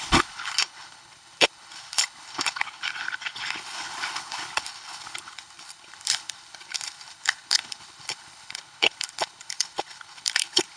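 Small wood fire in a Firebox stove being tended by hand: soft rustling and crackling, then five sharp cracks in the second half.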